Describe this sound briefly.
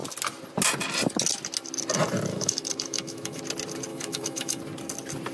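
Hand ratchet with a 10 mm deep-well socket clicking in quick, uneven ticks as the fuel rail nuts are backed off their studs.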